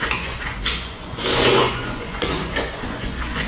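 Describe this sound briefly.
Chopsticks clicking and tapping against a small glass dipping bowl, in scattered sharp clicks, with close chewing of soft boiled dumplings in between.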